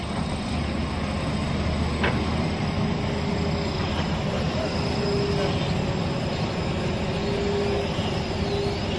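Excavator's diesel engine running under load as it works its boom and bucket, a steady low rumble with a whine that comes and goes. One sharp click about one and a half seconds in.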